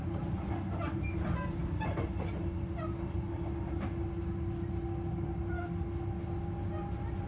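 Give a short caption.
Sotetsu 8000 series electric train with Hitachi GTO-VVVF drive running at speed, heard from on board.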